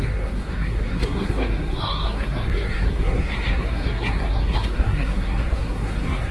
花崗山綜合田徑場, Hualien City - Running voice
Students of running activities, Mower noise, Birds sound
Binaural recordings
Zoom H4n+ Soundman OKM II